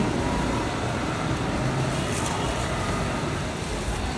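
Street traffic noise: a steady wash of passing vehicles with a low engine hum, and a few faint clicks about two and a half seconds in.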